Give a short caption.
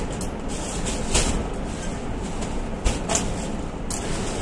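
Rustling and a handful of short, sharp knocks from garments being handled and laid out, over a low background hiss.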